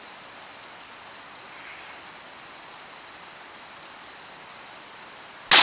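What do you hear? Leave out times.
A single shot from a Ruger M77 Gunsite Scout bolt-action rifle in .308 with 180-grain rounds.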